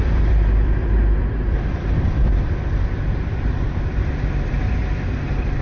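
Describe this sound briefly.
A moving car's engine and road noise heard from inside the cabin: a steady low drone.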